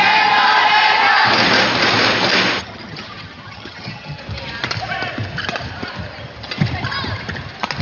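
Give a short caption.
Badminton hall sound.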